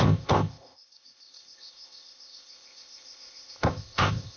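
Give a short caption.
A claw hammer drives nails into a wooden trim strip on a plank floor.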